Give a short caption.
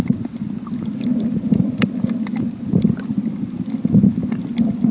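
Underwater sound picked up by a submerged camera.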